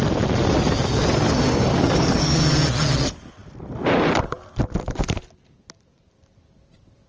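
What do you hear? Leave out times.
Parrot AR.Drone 2.0 quadcopter's rotors buzzing loudly in flight.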